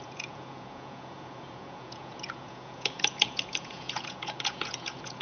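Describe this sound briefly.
Wooden spoon beating raw eggs in a ceramic bowl.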